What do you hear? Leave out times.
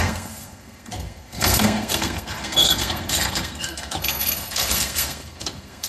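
An old wood-panelled lift with a folding metal gate: a series of sharp clanks and knocks with rattling in between, as its doors and gate are worked, with two short squeaks along the way.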